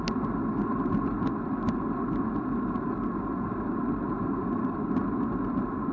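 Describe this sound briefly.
Steady rumble of wind and road noise from a moving bicycle, with sharp clicks or knocks at irregular intervals, sometimes several close together.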